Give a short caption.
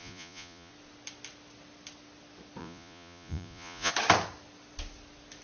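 Handling noises from hot-gluing foam pipe insulation: scattered light clicks, taps and rustles from a hot glue gun and the foam.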